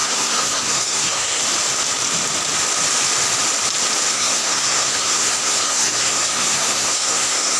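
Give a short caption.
Heavy rain pouring down: a steady, loud hiss.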